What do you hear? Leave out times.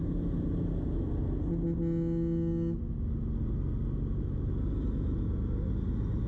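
Diesel engines of semi trucks rumbling past at parade pace, their pitch rising and falling.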